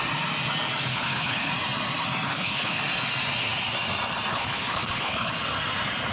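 Steady whirring hiss of an HO scale model train running along the layout's track, even and unbroken throughout.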